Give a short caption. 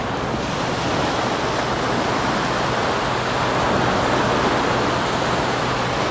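Small ocean waves breaking and washing up a sandy beach: a steady surf wash that swells gently and eases off.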